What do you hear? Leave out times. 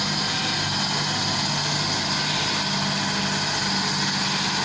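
Diesel engine of an Ashok Leyland 4x4 borewell drilling truck running as the truck drives slowly off-road, under a steady hiss.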